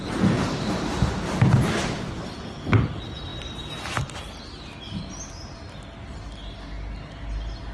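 Handling noise of a sneaker turned and flexed in the hands: rubbing and rustling of the knit upper and rubber sole, with soft knocks, the loudest about one and a half seconds in and another about two and a half seconds in.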